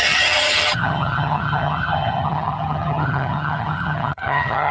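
For about the first second, an angle grinder cuts metal with a loud, high hiss, then stops abruptly. An emergency vehicle siren follows, yelping up and down about two to three times a second over a low traffic rumble, and it cuts off suddenly near the end.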